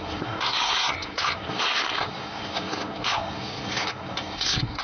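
Steel trowel scraping and scooping wet clay-and-sand cob out of a bucket and off a flat metal board, a series of short scrapes with a few sharp clicks.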